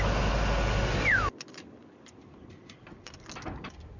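Sailboat's engine running steadily under way, with a short falling whistle near its end. About one and a half seconds in it gives way abruptly to a quiet calm with scattered light clicks and taps.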